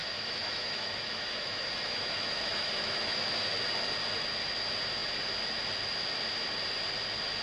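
Steady machine-hall noise from the accelerator's radio-frequency power amplifier equipment: an even rushing sound with a high steady whine. It swells slightly over the first few seconds and then holds.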